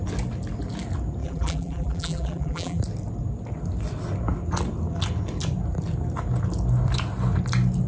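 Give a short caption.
A person chewing mouthfuls of veg fried rice and chicken rezala gravy, with close, wet mouth sounds, many small irregular clicks and an occasional crunch.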